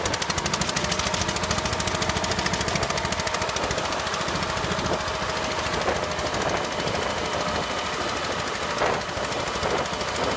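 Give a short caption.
Captain mini tractor's diesel engine running steadily under load with a rapid, even clatter, driving a PTO-powered peanut seed drill through the soil.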